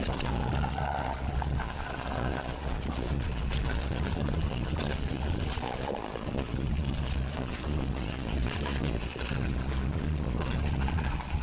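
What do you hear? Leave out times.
Wind rushing over the microphone of a mountain bike's action camera on a fast descent. Under it are the tyres rolling on a dirt trail and frequent clicks and rattles from the bike jolting over bumps.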